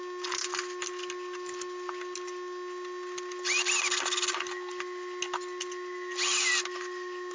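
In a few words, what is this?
cordless drill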